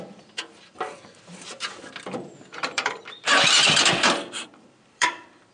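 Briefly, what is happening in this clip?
A few sharp clicks of the tractor's throttle linkage being worked by hand.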